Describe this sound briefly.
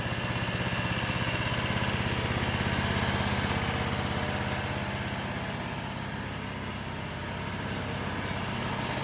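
Gasoline engine of a homemade bandsaw mill running steadily.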